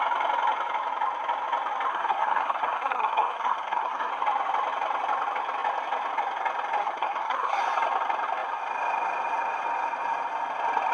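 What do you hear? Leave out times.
Bachmann Class 37 model's DCC sound decoder playing a recorded English Electric diesel engine through the model's small onboard speaker as the locomotive runs.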